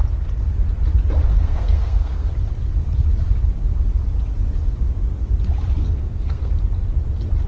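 Steady low rumble of wind buffeting the microphone outdoors, with a few faint brief sounds higher up now and then.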